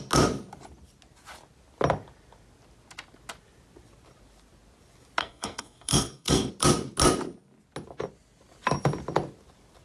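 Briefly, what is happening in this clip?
Hammer blows on a rivet setter, hand-setting number 9 solid copper rivets and burrs through saddle leather: sharp metallic strikes in quick runs of three to six.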